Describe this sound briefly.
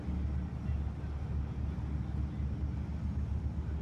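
Steady low rumble of boat engines under tow, with wind buffeting the microphone.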